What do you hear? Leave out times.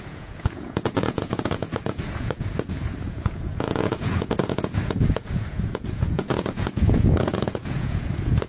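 Daytime fireworks.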